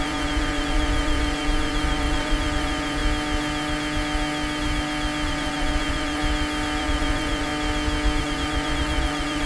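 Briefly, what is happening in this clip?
Steady electrical hum made of several constant tones, with a low, uneven rumble underneath.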